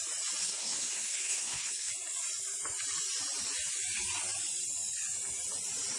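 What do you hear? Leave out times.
Steam car-wash machine's upholstery nozzle jetting steam against a car seat: a steady, loud hiss with spitting crackles.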